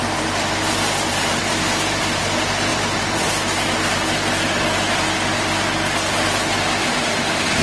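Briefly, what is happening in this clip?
Diesel engine of an Aimix AS-1.8 self-loading concrete mixer running steadily at an even pitch.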